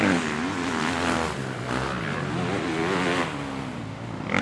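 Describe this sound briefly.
FPV quadcopter's motors and propellers whining through rushing air, the pitch wavering up and down as the throttle changes, in repeated swells with brief dips.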